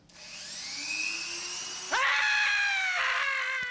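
A handheld rotary tool with a cutting disc spins up with a rising whine, then runs steadily. About two seconds in it gets louder as it cuts the plastic front mudguard to shorten it.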